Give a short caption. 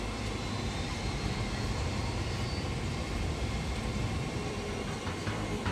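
Airliner engines and rushing noise heard inside the cockpit during the takeoff roll, a steady roar that slowly grows louder as the aircraft accelerates down the runway.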